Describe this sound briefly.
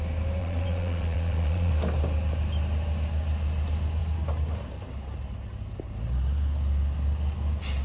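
Heavy diesel construction machinery running.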